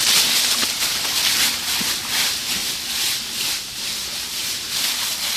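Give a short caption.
Footsteps crunching and rustling through a thick layer of dry fallen leaves, as a hiker with a heavy pack walks over the forest floor.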